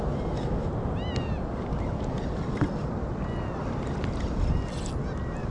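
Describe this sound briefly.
Seabirds calling over the open sea: short, high calls that rise and fall, heard several times in ones and pairs. Steady wind and water noise runs underneath.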